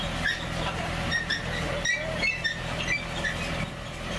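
Engine of the tour wagon's towing vehicle running steadily at a low, even drone, with short high chirps scattered over it.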